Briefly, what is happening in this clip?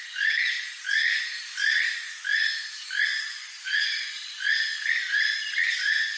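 Keel-billed toucan calling.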